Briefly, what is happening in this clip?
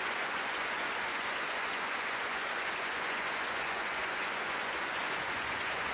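Large concert-hall audience applauding steadily, a dense, even clatter of many hands clapping.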